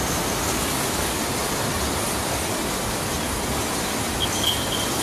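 Steady rain, an even hiss of noise with no break. A thin, high, steady tone comes in near the end.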